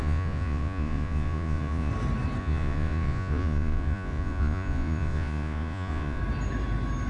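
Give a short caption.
Freight train of tank cars rolling past: a steady low rumble of steel wheels on rail, with a thin steady high whine over it.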